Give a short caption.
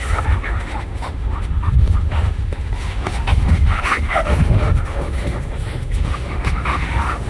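A Cane Corso and a pit bull playing rough together.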